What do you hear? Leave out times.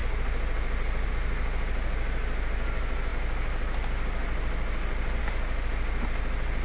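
A loud, steady low hum, unchanging throughout, with a few faint clicks scattered through it.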